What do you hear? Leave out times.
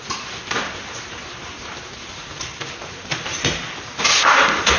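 Soapy microfiber wash pad wiping and scrubbing across a truck's wet windshield and painted hood: irregular wet swishes and rubs.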